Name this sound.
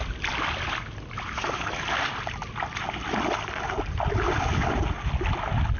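footsteps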